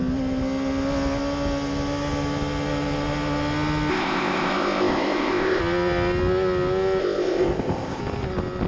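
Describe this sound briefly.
Honda CBR1000RR's inline-four engine heard onboard at full track pace, its note climbing steadily as the bike accelerates, with wind rush building at speed.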